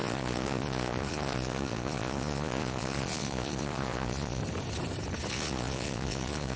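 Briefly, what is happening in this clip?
Rumble of a moving passenger train heard from an open coach window, under a steady rush of wind on the microphone.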